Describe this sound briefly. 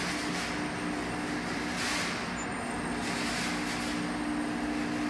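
Machinery in a tanker's cargo pump room running continuously.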